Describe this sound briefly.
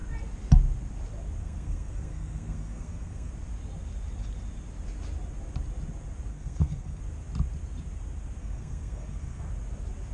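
Scattered metal clicks and knocks as circlip pliers work a retaining clip onto the pushrod of a brake master cylinder.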